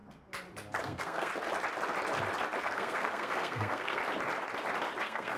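Audience applauding, starting about half a second in.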